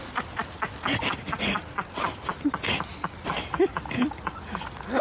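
Many scattered short clicks, with a few brief, faint human voice sounds among them.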